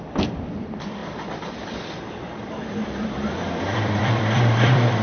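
A motor vehicle engine running with a steady low hum that grows louder to a peak near the end and then starts to ease off. A single sharp knock comes about half a second in.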